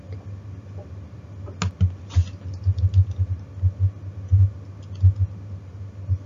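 Computer keyboard typing: irregular dull key taps with a few sharper clicks, starting about two seconds in.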